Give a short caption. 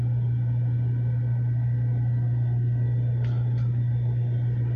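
Steady low hum.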